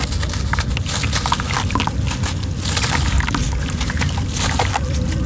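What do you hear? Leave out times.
A soaked sand-cement lump crumbling in the hands, with a steady run of small gritty crunches and crackles as it breaks apart. Wet grit and crumbs drop and splash back into sandy water, over a low steady rumble.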